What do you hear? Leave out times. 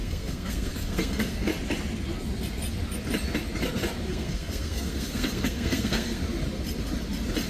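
Cars of a mixed freight train rolling past at close range.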